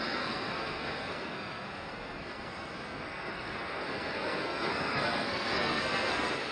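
Ocean surf washing over a rocky shore ledge, a continuous hiss of white water that swells louder with an incoming surge about four and a half seconds in.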